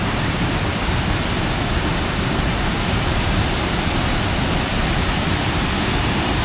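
Water spilling over an old concrete mill dam's spillway, a steady, unbroken rush.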